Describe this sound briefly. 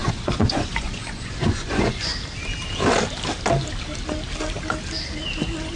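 Water pouring and running steadily, with scattered sharp knocks.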